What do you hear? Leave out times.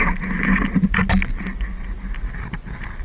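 Snowboard hissing through deep powder snow, with wind on the pole camera's microphone and a few sharp knocks.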